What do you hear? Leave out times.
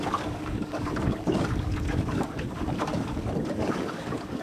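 Wind buffeting the microphone and water noise from a small fishing boat moving across the lake, under a steady low hum.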